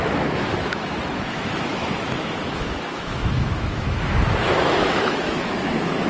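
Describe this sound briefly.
Small sea waves breaking and washing up a sand-and-shell shore, with wind buffeting the microphone.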